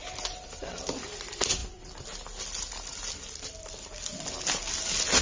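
Plastic packaging crinkling and rustling as a parcel is unwrapped by hand, with irregular crackles and a few sharper tearing sounds.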